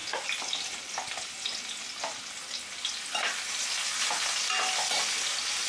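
Chopped shallots, green chilli and curry leaves sizzling in hot oil in a non-stick kadai, with a spatula scraping and clicking against the pan as they are stirred. The sizzle is steady and the clicks are scattered, a few of them sharper in the second half.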